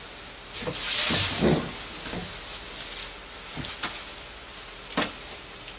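Handling noises: a brief rustle ending in a dull thump, then a few light knocks.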